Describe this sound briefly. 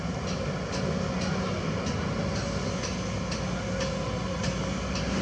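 Takeuchi TB105C mini excavator's diesel engine running loud and steady at close range.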